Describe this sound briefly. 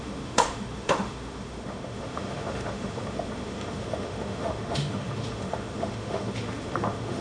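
A pot of bamboo-shoot soup bubbling as it comes to the boil.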